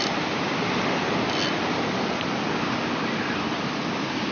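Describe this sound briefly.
Ocean surf washing steadily on the beach, with a few short high rattles on top of it.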